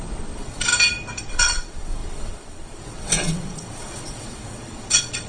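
Metal parts clinking as they are handled during exhaust work under the car: about four short, separate clinks, some with a brief ringing tone.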